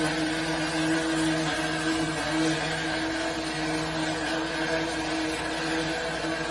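High-pressure drain jetter running steadily while clearing a blocked drain: a constant engine-and-pump drone with a hissing wash of water-jet noise over it.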